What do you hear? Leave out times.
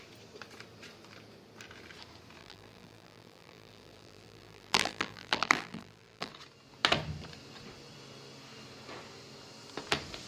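Plastic DVD cases and a paper insert being handled: scattered clicks, rustles and light knocks.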